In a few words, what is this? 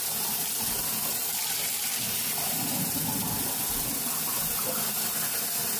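water tap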